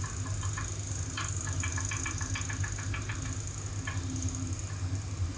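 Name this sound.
flip clock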